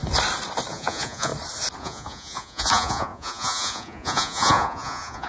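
Pages of a thick hardcover textbook being flipped by hand: a quick, irregular run of paper swishes and riffles, the sharpest about two and a half seconds in.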